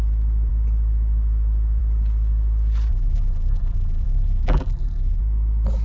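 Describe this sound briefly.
Chevrolet Corvette C5's V8 running under way with a manual gearbox.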